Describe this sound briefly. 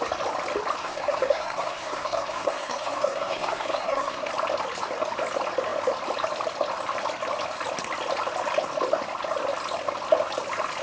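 Thin trickle of water falling from a rock ledge and splashing onto the rocks below, a steady light splashing.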